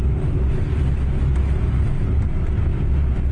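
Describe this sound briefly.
Inside an MTTA tram underway.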